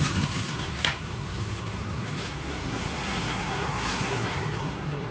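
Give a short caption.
Steady rumble of motor traffic, with a thin plastic bag rustling and crinkling as it is twisted and tied around a coconut.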